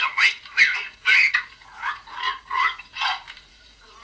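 Animal calls played from a toy talking story-set record: a run of about eight short, thin-sounding calls, roughly two a second, that stop about three and a half seconds in.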